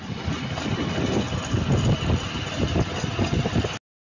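A motorcycle running, with loud, uneven low rumbling and hiss.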